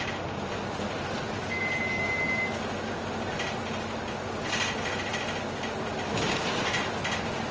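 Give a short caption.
Scania K310UB bus in motion, heard from inside the cabin: the steady drone of its five-cylinder diesel engine and tyre noise, with interior panels rattling.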